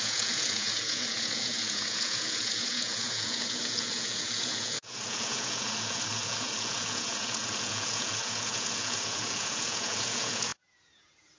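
Chopped pumpkin stems frying in a pan, a steady sizzle. It drops out for an instant about five seconds in and stops abruptly near the end.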